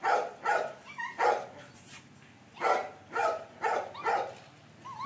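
A dog barking repeatedly in short barks: three in the first second and a half, a pause, then four in quick succession and one more near the end.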